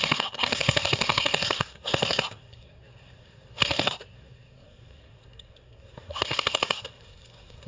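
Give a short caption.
M4-style airsoft electric rifle firing on full auto in rapid rattling bursts.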